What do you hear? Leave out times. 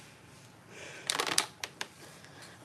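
Plastic bag crinkling and packaging rustling as bagged pita bread and food containers are handled and moved, in irregular bursts.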